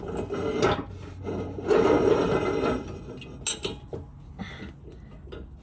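Steel-on-steel handling of a rear axle shaft and the steel press plates on a hydraulic shop press. There is a sharp knock about half a second in, then about a second of scraping as metal slides against metal. A sharp clank follows, then a few lighter knocks.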